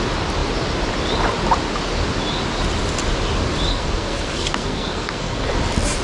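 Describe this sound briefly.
Steady rush of a shallow stream running over stones.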